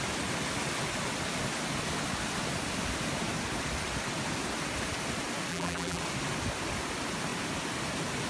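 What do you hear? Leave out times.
Steady rushing and splashing of a small waterfall tumbling over rocks into a glacial lake.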